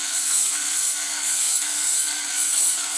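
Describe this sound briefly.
Small electric-motor-driven grinding wheel sharpening the teeth of a wide band saw blade, tooth by tooth: a high scraping grind repeated in short, even strokes over a steady motor hum.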